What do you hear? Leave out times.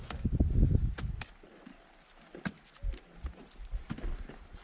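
Ice axe picks and crampon front points striking an ice wall as climbers kick and swing their way up: a string of sharp, irregular knocks, with wind rumbling on the microphone.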